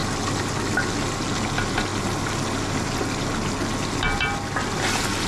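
Beef frying in a tomato and spice masala, sizzling steadily as it is stirred, with a spoon clinking against the pot about a second in and several times near the end.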